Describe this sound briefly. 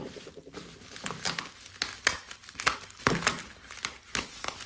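Clear plastic wrapping crinkling and crackling in irregular bursts as a wrapped piece of china is handled and cut open with scissors.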